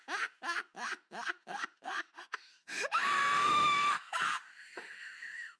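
A voice laughing in quick short bursts, about three a second, then breaking into a loud scream about two and a half seconds in that lasts about a second.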